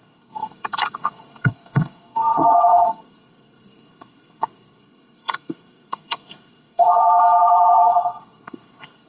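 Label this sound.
telephone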